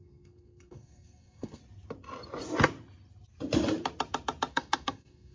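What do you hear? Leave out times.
Metal parts of a rusty antique Mitsubishi sewing machine being handled during disassembly: faint clicks of tools on metal.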